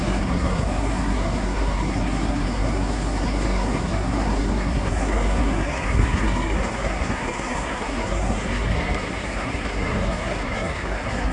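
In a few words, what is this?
engine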